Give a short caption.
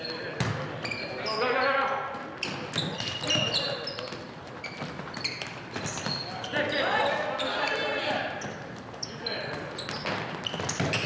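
Volleyball rally in an echoing gymnasium: sharp smacks of the ball being hit, many short high squeaks of sneakers on the hardwood floor, and players shouting calls.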